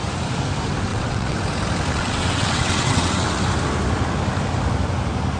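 Cars passing close by on a street, their tyre and engine noise swelling gently to a peak about halfway through and easing off, over a steady low engine hum.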